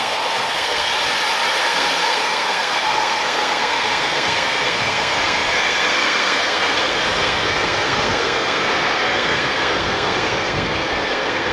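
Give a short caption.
Container freight train passing at speed: a steady rush of wagon wheels on the rails with no break.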